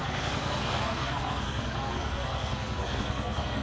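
Steady low rushing noise of a gas burner flame heating a kettle, with faint voices under it.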